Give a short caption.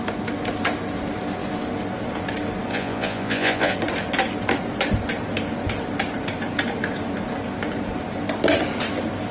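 Wire whisk clicking quickly against a clear bowl as eggs are beaten.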